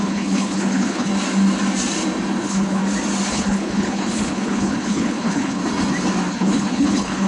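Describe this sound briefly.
CSX freight train rolling past at a grade crossing, its cars rumbling and clattering over the rails.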